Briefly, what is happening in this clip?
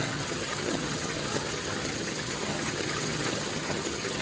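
Heavy rain pouring onto a wet street, a dense steady hiss.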